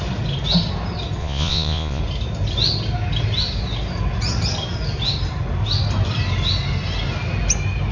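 Young finch chirping: short, thin chirps repeated about twice a second, with two louder chirps near the end, over a steady low hum.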